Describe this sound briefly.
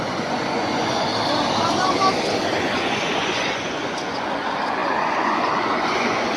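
Tatra tram pair rolling in and slowing to a halt at a stop, its electric traction whine gliding in pitch over steady street and traffic noise.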